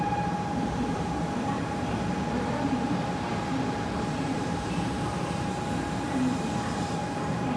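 A 500 series shinkansen in Evangelion livery rolling slowly past a platform, with a steady low rumble of running gear and a thin, steady high whine, which is stronger near the start.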